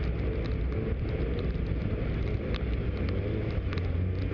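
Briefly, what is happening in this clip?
A rally car's engine working hard through slushy mud, heard from the hood. Its pitch repeatedly rises and falls as it accelerates and eases off, over a constant rushing noise.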